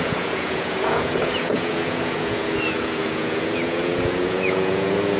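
Small engines of a 50cc youth dirt bike and a child's quad running in the distance, a steady drone that rises gradually in pitch as they come closer. A single sharp click about one and a half seconds in.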